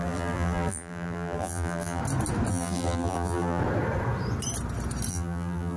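Stainless steel nail nippers and pedicure tools clicking and clinking, a handful of sharp metal clicks, the strongest about half a second in, over a steady low rumble.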